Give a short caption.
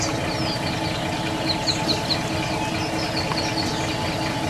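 A steady low engine hum, such as a safari vehicle idling.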